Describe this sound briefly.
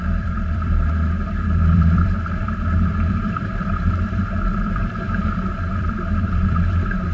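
Wind buffeting the microphone and water rushing along the hulls of a small trimaran sailing under spinnaker, with a steady faint hum underneath.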